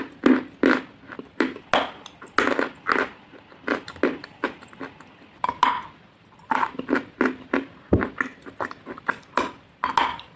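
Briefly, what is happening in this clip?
Close-up crunching and chewing of a stick of white chalk.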